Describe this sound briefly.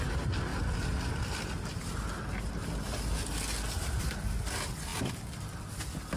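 Low, steady rumble of street traffic, with plastic bags rustling and fruit being handled.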